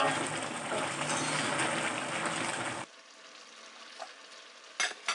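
Vegetables sizzling in a metal wok as they are stirred with a wooden spoon. About three seconds in, the sizzle cuts off suddenly, leaving a faint background with a few light knocks, two of them close together.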